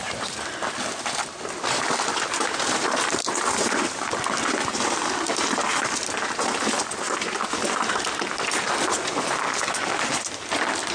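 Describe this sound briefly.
Continuous irregular rustling and crackling clicks of a handheld camera being carried and handled on the move, close on its built-in microphone.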